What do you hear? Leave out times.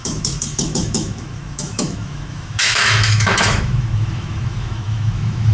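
Wire whisk scraping and rattling quickly around a non-stick pan of hot milk, mixing in milk powder so no lumps remain, with a few louder knocks and scrapes of utensils against the pan, over a low steady hum.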